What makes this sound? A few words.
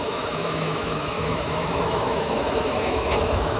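steam locomotive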